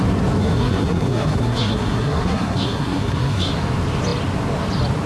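Low rumble of distant thunder dying away, with a few short high bird chirps about once a second from about two seconds in.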